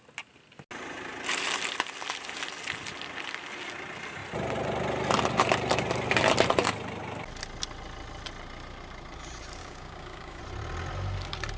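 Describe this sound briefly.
A car's tyre slowly rolling over and crushing objects on asphalt, in a series of short takes.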